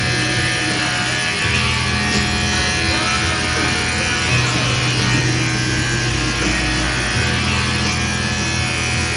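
Electric hair clippers buzzing as they shave a head. The hum shifts in pitch a few times.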